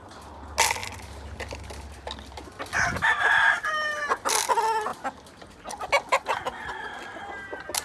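A rooster crowing: one loud, drawn-out crow starting about three seconds in and lasting about two seconds, with a fainter call near the end. A few sharp clicks are scattered through it.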